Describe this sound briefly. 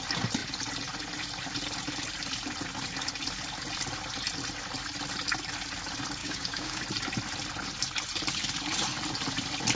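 Water running steadily, with scattered light knocks and clicks.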